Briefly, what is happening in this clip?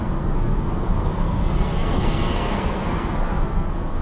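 Audi A3 30 TFSI driving, heard from inside the cabin: a steady low rumble of engine and tyre noise.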